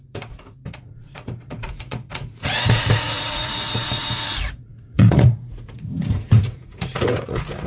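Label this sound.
power screwdriver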